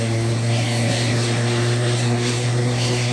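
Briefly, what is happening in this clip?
HH-60 Pave Hawk rescue helicopters running on the ground, rotors turning: a steady high turbine whine over a low rotor hum, the mix shifting abruptly a few times.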